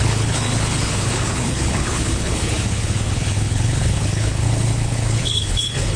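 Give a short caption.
Vehicle travelling on a rough road: a steady low engine hum under loud road and wind noise.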